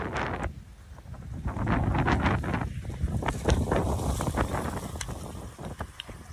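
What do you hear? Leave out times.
Wind buffeting the microphone over sea water washing across a rocky shore, rising and falling in two long surges.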